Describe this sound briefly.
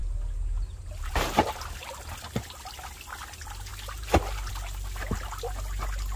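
Water trickling steadily, with a few sharp knocks of wood on wood.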